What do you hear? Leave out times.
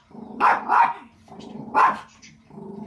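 A curly-coated dog barking at the television.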